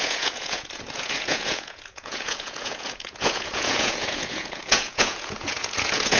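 Sealed plastic bags of Lego pieces crinkling and rustling as they are handled and moved about, with many small clicks and a brief lull about two seconds in.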